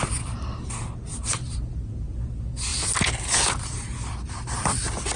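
A paperback devotional book being handled: a few short, soft rustles and light taps of its cover and pages, the clearest a little past the middle, over a faint low room hum.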